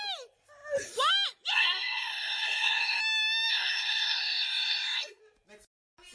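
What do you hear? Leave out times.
A girl screaming for joy.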